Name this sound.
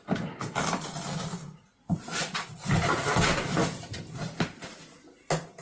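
cardboard box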